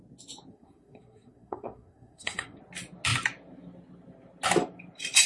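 Several short, irregular clicks and rustles, about six of them: a computer mouse being clicked and moved at a desk.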